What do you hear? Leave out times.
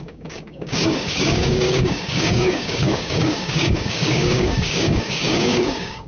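Electric drill with a socket bit.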